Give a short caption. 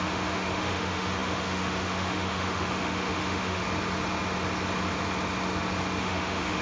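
Circular sawmill running with a steady machine drone, its large toothed blade cutting through a big log in two passes.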